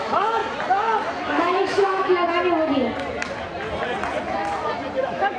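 Several men talking and calling over one another, with a couple of short sharp clicks about halfway through.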